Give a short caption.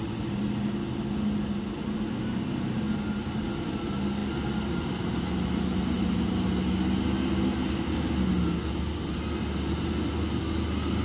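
Large mining haul truck's diesel engine running under load, a steady heavy engine note that shifts slightly in pitch now and then.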